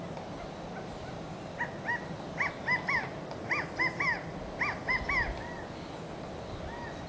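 California quail calling: a run of about a dozen short call notes in quick groups of two or three, starting about two seconds in and stopping near six seconds.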